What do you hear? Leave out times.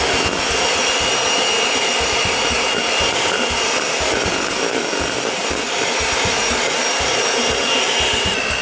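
Electric hand mixer running steadily at speed, its two wire beaters whipping a thick meringue in a stainless steel bowl, with a thin high whine from the motor over the churning.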